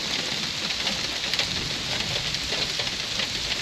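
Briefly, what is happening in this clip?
Heavy rain falling steadily, with thunder.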